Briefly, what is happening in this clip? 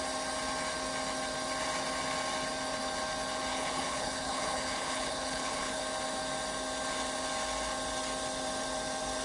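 TIG welding arc on mild steel at about 100 amps: a steady hiss over a constant hum.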